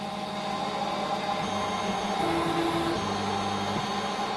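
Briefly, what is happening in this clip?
Telion Rock V3.0a 3D printer's stepper motors whining in tones that shift in steps as the print head moves across the bed during automatic bed mapping, over a steady hum.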